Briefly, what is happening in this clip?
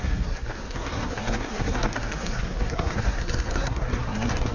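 Mountain bike rolling fast over loose slate and gravel: tyres crunching on stones, with the bike rattling and clicking over the rough ground and wind buffeting the microphone.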